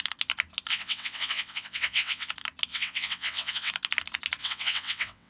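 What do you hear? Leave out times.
Fast, continuous typing on a custom F1-8X mechanical keyboard with lubed Hyperglide MX Black linear switches, mounted plateless in a foam-dampened case.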